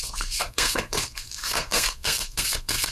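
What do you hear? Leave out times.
A deck of tarot cards being shuffled by hand, giving a quick, irregular run of short card clicks and flicks.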